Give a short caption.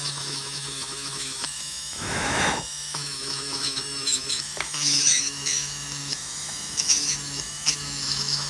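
Electric nail drill running with a 3/32" carbide cuticle-clean safety bit, a steady motor hum with a higher grinding sound that comes and goes as the bit works the nail at the cuticle.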